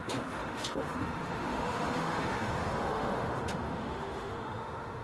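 Two clunks as a person steps up onto the metal frame of an old forklift and settles into the seat, then a smooth whoosh that swells and fades over a few seconds. No engine is running.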